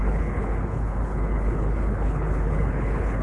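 Steady background rumble and hiss with a low hum and no distinct events: the recording's constant noise floor.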